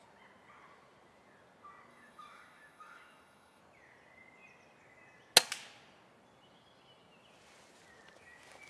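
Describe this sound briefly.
Birds calling intermittently.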